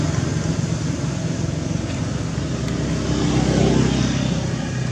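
A motor engine running steadily close by, growing louder to about four seconds in and then easing off, as a passing vehicle does.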